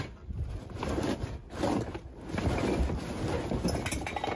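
Cardboard boxes being pulled and shifted by hand out of a packed pile, rustling and scraping, with several knocks as things bump against each other.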